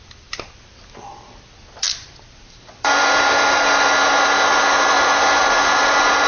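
A few faint handling clicks, then a heat gun switched on about halfway through, its fan blowing steadily with a constant whine.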